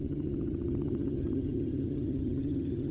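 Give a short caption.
Triumph Scrambler 900's parallel-twin engine through an aftermarket ZARD exhaust, riding in city traffic.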